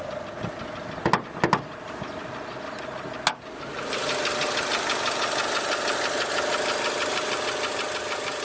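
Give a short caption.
The Mitsubishi Lancer IX's 2.0-litre 16-valve inline-four idles steadily with a fine ticking.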